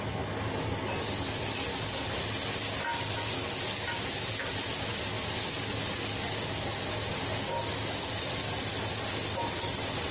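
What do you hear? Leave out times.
Chopped vegetables sizzling in hot oil in a frying pan, stirred with a wooden spatula that taps and scrapes the pan now and then.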